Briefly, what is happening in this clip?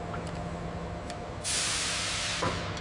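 Fluid pouring through a funnel into a plastic reservoir, with trickling, drips and a few small clicks.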